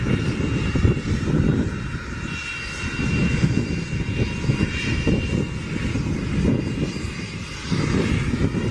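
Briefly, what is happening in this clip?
Twin rear-mounted turbofan engines of a Cessna Citation Excel-type business jet running as it rolls along the runway: a continuous jet whine over a rumble, swelling and easing a little from moment to moment.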